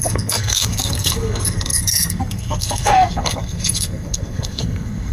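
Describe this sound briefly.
Perforated metal ladle scraping and knocking against a metal pot as freshly cooked soya chunk biryani is turned over, in scattered clinks and scrapes. Short clucking calls sound in the background.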